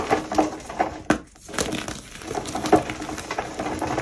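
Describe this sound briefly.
Blocks of gym chalk being crushed and crumbled in the hands, a dense run of crunching and crackling, with chunks and powder falling onto a metal wire rack.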